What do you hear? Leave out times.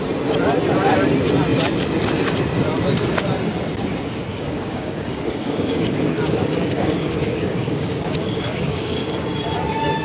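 Indian Railways passenger coaches passing close by, a steady loud rumble and clatter of wheels on the track.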